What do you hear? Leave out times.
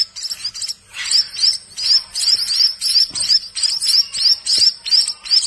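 A brood of nestling songbirds, which the keeper takes for munias or a similar finch, giving rapid, high, repeated begging chirps as they are fed water from a syringe.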